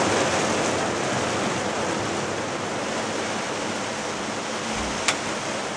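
Steady hiss of light rain, slowly fading, with one sharp click near the end.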